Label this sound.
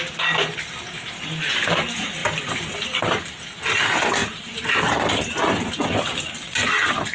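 spoon in pan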